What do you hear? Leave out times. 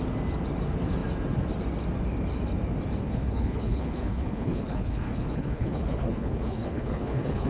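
Steady low rumble of road traffic. Short high chirps repeat throughout in quick groups of three or four.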